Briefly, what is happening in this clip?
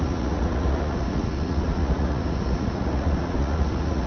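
Radio-controlled model aircraft's motor and propeller, heard from its onboard camera: a steady high whine over loud wind rush.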